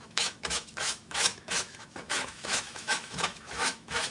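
Abrasive paper on a foam sanding block rubbed back and forth by hand over carved wood, in short rasping strokes about three a second.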